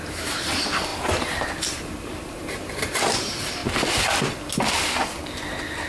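A utility knife slicing through the packing tape on a cardboard box, with irregular scrapes and clicks of the blade and several louder strokes in the middle.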